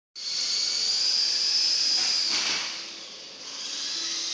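Small electric RC toy helicopter's motors spinning up with a steady high-pitched whine, starting about a third of a second in, easing off around three seconds and rising again.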